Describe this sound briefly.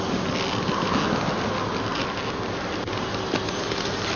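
Steady roadside traffic noise with a faint steady hum, as picked up on a police dashcam recording.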